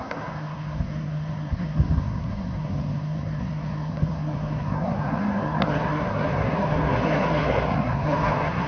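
Car engine running with a steady low hum over road noise, slowly growing louder as it comes closer, with a few short knocks along the way.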